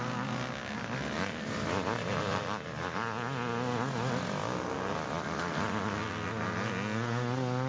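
Several classic twinshock motocross motorcycle engines revving, their pitch rising and falling as they overlap; near the end one engine holds a steadier note.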